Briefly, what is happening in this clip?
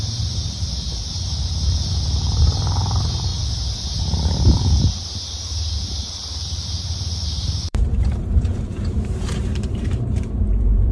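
Outdoor ambience of a steady high insect drone over a low, uneven rumble.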